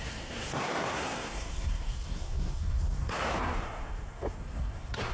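Three Weco Flash Bang small mortar tubes firing: a fizzing fuse hiss, then a series of sharp reports a second or two apart as the shells launch and burst overhead with flash bangs.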